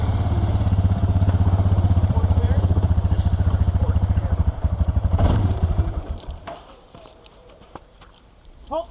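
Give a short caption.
Shotgun shots at clay targets.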